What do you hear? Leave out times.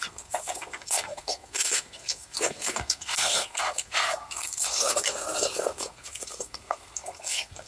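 People slurping and chewing instant cup noodles, with many light clicks of chopsticks and utensils against paper cups and bowls.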